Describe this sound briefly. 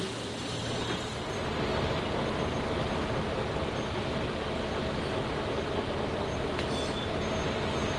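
PCC streetcar running on street track amid city traffic.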